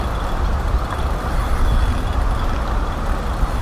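Steady low rumble and hiss of wind buffeting the microphone, with no clear reel clicking or splashing.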